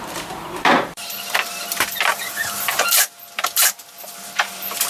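A scattering of sharp knocks and taps as crown molding is tapped up into place against the wall and ceiling by hand and the plastic support jig is handled. The loudest knocks come about a second in and again around three and four seconds.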